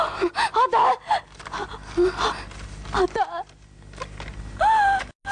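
A woman's voice gasping and making breathless, distressed cries, in short broken bursts, with a longer falling cry about four and a half seconds in.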